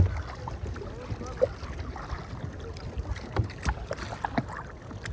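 Paddling on a lake: a kayak paddle dipping and splashing in the water beside inflatable paddleboards and a kayak, with occasional light knocks and clicks of paddles and boards.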